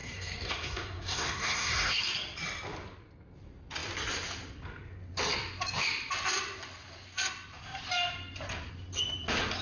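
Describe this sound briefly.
Irregular metal clattering, knocking and rattling as a defrost heater element is worked into place in a walk-in freezer's evaporator coil, its metal rod and the unit's sheet-metal panels and clips knocking together.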